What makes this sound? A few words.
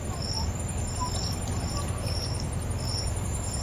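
insect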